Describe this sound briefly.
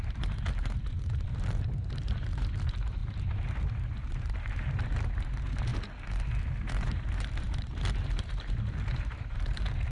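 Wind buffeting the microphone of a camera mounted on a mountain bike as it rolls fast down a rocky dirt trail, a heavy steady rumble with frequent rattles and knocks from the bike and tyres going over bumps and stones.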